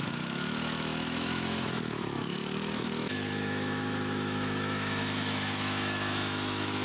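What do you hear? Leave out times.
Riding lawn mower's engine running as the mower drives.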